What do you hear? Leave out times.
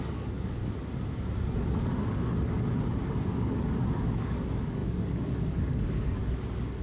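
Car being driven, heard from inside the cabin: a steady low rumble of road and engine noise.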